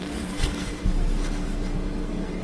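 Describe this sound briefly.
Clay blade scraping softly as it shaves a polymer clay block.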